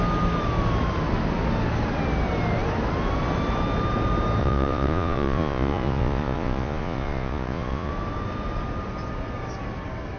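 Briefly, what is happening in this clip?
Emergency-vehicle siren wailing: the pitch rises quickly, holds.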